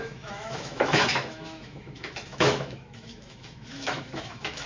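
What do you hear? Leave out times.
Irregular clattering and clicking of small plastic containers and packets being handled while a small packet of glitter is worked open.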